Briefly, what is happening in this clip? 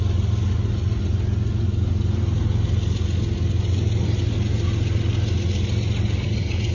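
CSX freight trains passing close by at a grade crossing, a loud steady rumble of wheels and cars on the rails.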